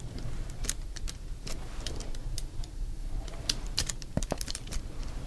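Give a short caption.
Diamond painting in progress: many small clicks and taps of a drill pen picking up resin drills and pressing them onto the sticky canvas.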